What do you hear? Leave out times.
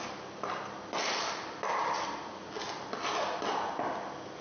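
Kitchen clatter: a knife and metal utensils knocking, scraping and clinking against a cutting board and a pan, in a string of irregular sharp knocks.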